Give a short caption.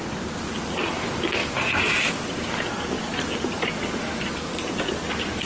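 A person chewing food close to the microphone.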